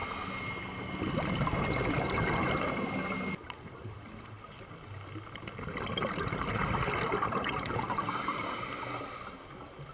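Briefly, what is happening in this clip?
Scuba diver's regulator breathing heard underwater.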